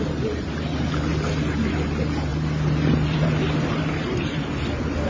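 A steady low machine-like hum under a continuous rushing noise, level throughout with no clear events.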